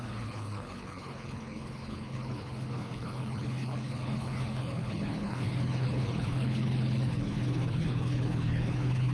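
Turbocharged Classic Mini engine running at a steady speed on dyno rollers, holding an even pitch and growing gradually louder.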